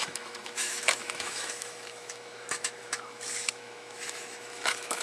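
Microwave oven running with a steady hum while the Motorola cell phone and battery inside it crackle and pop as they burn. The crackles come irregularly, with a louder dense run of them near the end.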